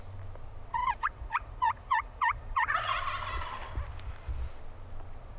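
A run of about seven turkey yelps, then a wild turkey gobbler, a Merriam's, gobbling once, a rattling burst lasting about a second that follows straight on from the last yelp.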